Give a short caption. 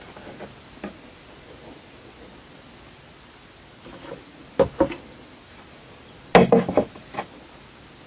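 Edible jelly cups being handled and tapped close to the microphone.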